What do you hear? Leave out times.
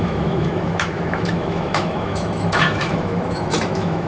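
Scattered light clinks and knocks of metal kitchenware, about seven in all.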